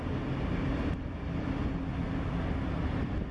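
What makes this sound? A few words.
diesel locomotive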